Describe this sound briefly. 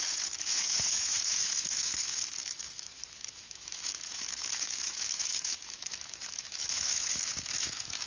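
Dry leaf litter rustling and crinkling in several bursts, with a few faint snaps in between.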